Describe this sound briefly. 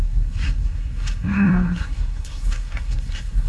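Close-up chewing of crispy fried orange chicken: crunching bites with many small sharp crackles.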